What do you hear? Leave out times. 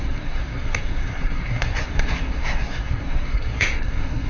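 Stainless knife and fork clicking and scraping against a ceramic plate while cutting through breaded fried tomato slices: a dozen or so short, sharp clicks at uneven intervals.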